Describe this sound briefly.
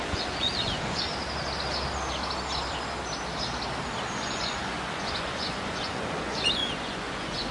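Outdoor ambience: a steady low rumble with many short, high-pitched bird chirps and peeps scattered throughout.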